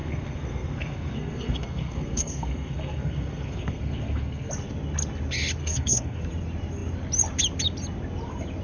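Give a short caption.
Cinereous tit (gelatik batu) giving short, sharp high chirps in scattered bursts.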